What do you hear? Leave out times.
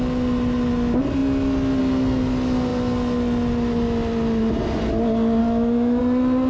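Kawasaki ZX-25R's 250 cc in-line four, fitted with an SC-Project exhaust, running at high revs while cruising. Its pitch sags slowly as the throttle eases.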